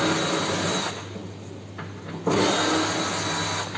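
Cordless drill-driver turning screws in a washing machine's sheet-metal cabinet: two short runs of the motor, each about a second, one at the start and one a little past halfway.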